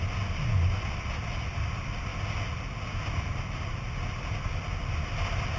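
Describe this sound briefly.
Wind rushing over a helmet-mounted camera on a moving sport motorcycle.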